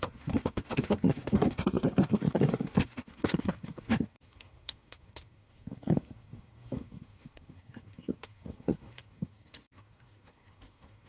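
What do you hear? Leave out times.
Frying pan and kitchen utensils handled on a wooden tabletop.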